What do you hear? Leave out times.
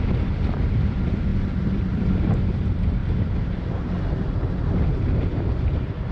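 Single-cylinder Bajaj motorcycle cruising at steady highway speed, its engine drone mixed with heavy wind rushing over the camera microphone.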